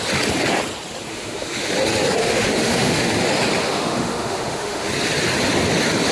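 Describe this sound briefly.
Small sea waves breaking and washing up the sand in swells that rise and ease.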